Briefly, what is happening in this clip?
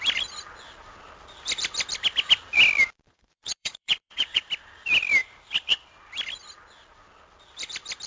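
Birds chirping in quick trills with short whistled notes sliding downward.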